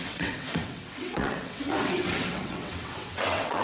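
Pide dough being divided and rounded by hand on a floured wooden worktable: about six sharp knocks and slaps on the wood, two of them close together near the end.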